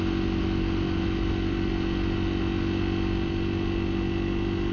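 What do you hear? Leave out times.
Honda XR80R's single-cylinder four-stroke engine running at a steady pitch under way, heard from the bike. There is no change of revs through the stretch.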